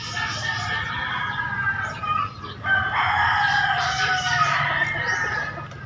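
Gamefowl roosters crowing: one long crow fades out about two seconds in, then another long crow starts sharply about three seconds in and runs for over two seconds.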